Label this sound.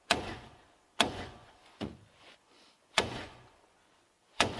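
hammer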